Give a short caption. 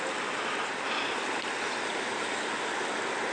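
Steady shoreline ambience of small waves washing and lapping in shallow seawater, with a couple of faint clicks.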